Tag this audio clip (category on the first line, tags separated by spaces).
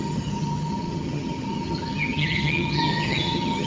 Soundscapes > Nature
modified-soundscape soundscape field-recording artistic-intervention nature weather-data data-to-sound sound-installation Dendrophone raspberry-pi alice-holt-forest natural-soundscape phenological-recording